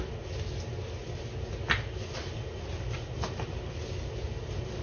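Dough being kneaded by hand on a granite countertop: soft, irregular pats and light knocks, the sharpest about two seconds in, over a steady low hum.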